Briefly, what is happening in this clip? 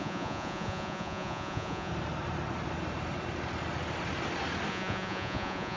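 Jet engines of a taxiing Airbus narrow-body airliner running at low thrust.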